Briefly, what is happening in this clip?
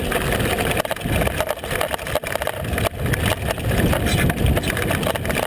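Downhill mountain bike descending a gravel trail: knobby tyres crunching over gravel, the bike rattling and knocking over bumps, under a loud rumble of wind on the seatpost-mounted camera's microphone.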